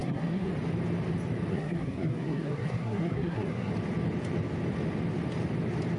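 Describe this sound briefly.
Steady in-flight cabin noise of a Boeing 787 Dreamliner: the constant low roar of its Rolls-Royce Trent 1000 engines and the airflow past the fuselage, with a few faint steady hums.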